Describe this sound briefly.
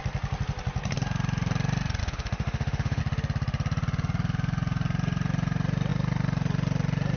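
Trials motorcycle engine running, mostly at a steady idle.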